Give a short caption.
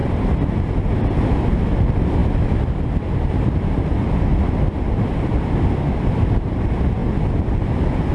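Steady wind rush buffeting the microphone over the road and engine noise of an Alfa Romeo 33 driving along at a steady speed.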